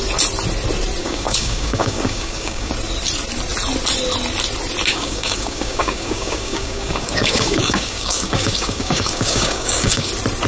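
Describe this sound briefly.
Close-up eating sounds: a person chewing mouthfuls of dal and rice, and fingers mixing rice on a steel plate. Small clicks are scattered throughout.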